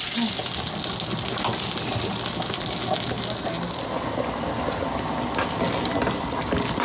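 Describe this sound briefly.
Butter and olive oil sizzling in a skillet.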